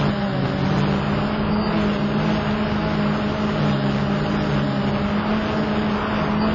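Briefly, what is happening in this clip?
Hubsan X4 Pro quadcopter's motors and propellers humming steadily in flight, several close pitches drifting slightly against each other as the motors adjust speed, with wind rushing over the microphone.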